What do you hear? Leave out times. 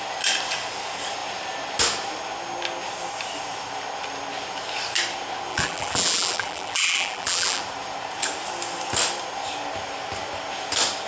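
Irregular metal clinks, clicks and knocks as small steel valves, pins and a screwdriver are handled against a TH350 transmission valve body and a diamond-plate steel bench, with a steady hum underneath.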